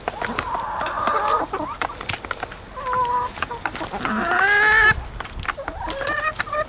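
A flock of hens clucking while they peck food from a tray, with many quick clicks of beaks striking it. One hen gives a longer call, rising in pitch, about halfway through.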